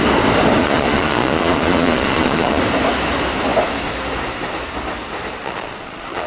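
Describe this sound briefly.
Kintetsu limited express electric train passing through a station at speed.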